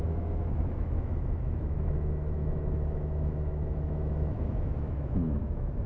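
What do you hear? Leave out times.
Kawasaki Z1000 inline-four engine running steadily under way, heard from the rider's helmet.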